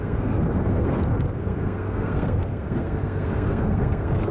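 A motorcycle running steadily along a road, with wind rushing over the microphone mixed with the engine's steady low hum.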